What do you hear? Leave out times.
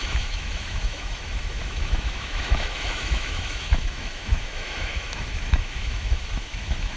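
Wind rumbling on the microphone over sea washing against a rocky shore, with a spinning reel being wound in now and then as a lure is retrieved.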